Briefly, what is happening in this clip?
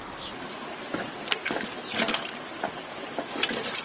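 Chunks of carrot, turnip and courgette dropped by hand into a steaming pot of broth, giving repeated splashes and knocks in several bursts.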